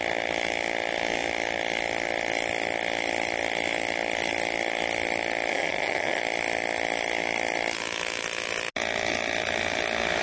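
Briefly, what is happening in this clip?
TIG welding arc on aluminium pipe, a steady buzzing hum.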